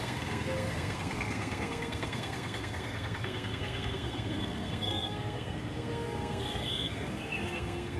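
Busy city street traffic: a steady rumble of passing auto-rickshaws, motorcycles and cars, with a few brief high beeps about five and seven seconds in.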